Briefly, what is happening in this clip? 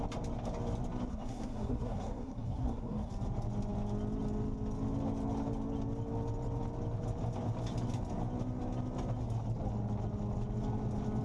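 Honda Civic rally car's engine heard from inside the cabin, climbing in pitch under hard acceleration and dropping back at each gear change or lift, several times over. Tyre noise on gravel and sharp clicks of stones hitting the car run beneath it.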